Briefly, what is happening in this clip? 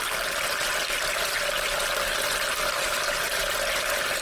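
Steady rain: an even hiss with many small drop ticks.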